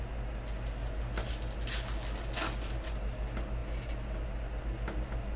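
Foil trading-card pack wrapper crinkling and tearing open: a run of crackles, the sharpest about two and a half seconds in, over a steady low hum.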